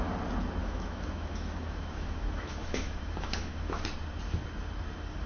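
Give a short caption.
Hairdressing scissors snipping through a fringe of hair: a series of short, crisp snips.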